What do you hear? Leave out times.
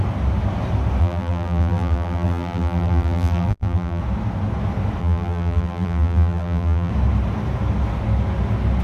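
Steady low rumble and hum of commercial kitchen machinery.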